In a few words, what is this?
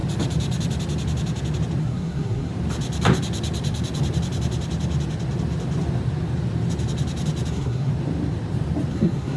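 marker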